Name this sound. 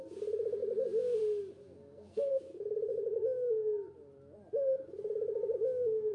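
dove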